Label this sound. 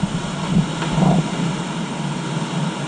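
ocean surf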